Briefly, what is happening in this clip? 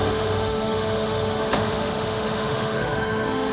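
Diesel engine of a truck-mounted concrete boom pump running steadily.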